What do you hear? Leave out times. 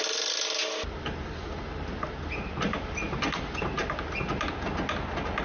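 Oxy-acetylene torch hissing as it heats a seized mechanical tractor brake.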